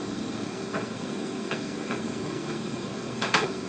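Small Phillips screwdriver driving tiny screws into a laptop's screen assembly, giving a few faint ticks. Near the end come two sharper clicks close together.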